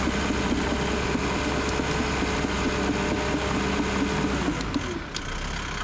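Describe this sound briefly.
Cat D3 bulldozer's diesel engine running steadily as the machine works.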